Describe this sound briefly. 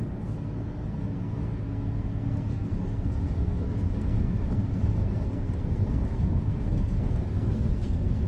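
Mercedes-Benz Citaro articulated bus's diesel engine running steadily.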